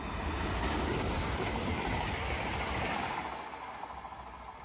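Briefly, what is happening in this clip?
Trenitalia ETR 104 'Pop' electric multiple unit sounds one short horn blast.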